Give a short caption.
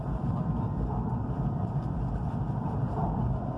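Steady low rumble of a high-speed train running along the track at reduced speed, heard from inside the passenger carriage.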